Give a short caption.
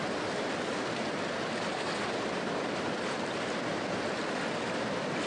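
Small waves lapping against and washing over a shelf of beach rock at the water's edge.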